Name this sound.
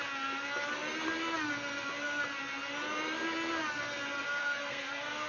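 meat slicer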